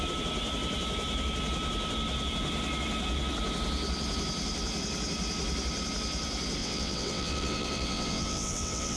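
Vintage Bell 47 helicopter's piston engine and main rotor running, a loud steady drone with a deep throb and a thin steady whine. A higher hiss rises in pitch about three and a half seconds in and again near the end.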